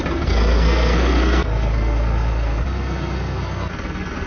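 New Holland 5620 tractor's diesel engine running as the tractor moves off towing a laser land leveller, with sudden jumps in loudness about half a second in and again shortly after.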